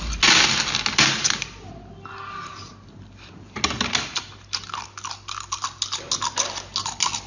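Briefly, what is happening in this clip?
Close-up mouth sounds of someone eating sea snail meat pulled off bamboo skewers.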